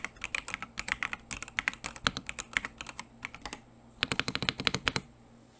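Typing on a jamesdonkey RS2 gasket-mount mechanical keyboard fitted with linear switches: a quick run of key strokes, a short lull, then a fast flurry of keys before the typing stops near the end.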